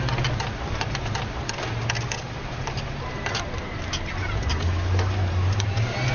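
Steady low mechanical hum of a running motor, shifting slightly in pitch, with scattered short clicks and clinks throughout.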